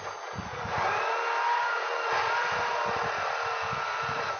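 Corded electric drill boring a hole through an aluminium door frame, a steady high whine with the grinding of the bit in the metal. It grows louder about a second in as the bit bites and drops off near the end.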